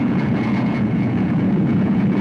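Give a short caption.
De Havilland Vampire jet fighter in flight, a steady rushing engine noise throughout.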